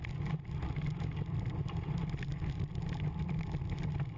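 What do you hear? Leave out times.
A mountain bike rolling fast over a dirt and rocky trail, heard from a camera mounted on the bike: a steady low wind rumble on the microphone with constant rattling and knocking from tyres on gravel and the bike shaking.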